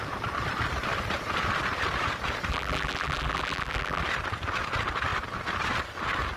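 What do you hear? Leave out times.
Motorcycle being ridden on the road: steady wind rush over the microphone with engine and road rumble underneath, broken by frequent irregular wind buffets.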